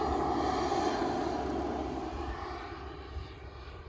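Model turbine jet engine of a scale Grumman F9F Panther RC jet, its roar and whine fading steadily as the plane flies away just after a close pass overhead. The high whine falls in pitch as it recedes.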